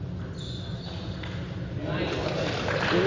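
Table tennis rally: the ball clicking off the table and bats, followed in the second half by spectators cheering and clapping, with a voice shouting about two and a half seconds in as the point ends.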